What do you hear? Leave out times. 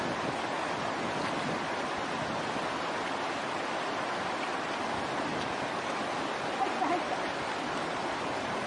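Steady rushing noise of moving water.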